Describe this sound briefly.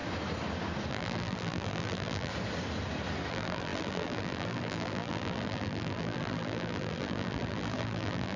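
Mixed freight cars of a long BNSF train rolling past close by: a steady, loud noise of steel wheels running on rail.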